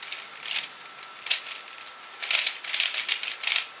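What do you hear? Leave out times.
A 3x3 Rubik's cube turned by hand, its plastic layers clicking in quick runs of turns with short pauses between them.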